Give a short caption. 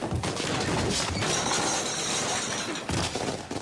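Crashing and banging of a brawl, things being knocked about and smashed.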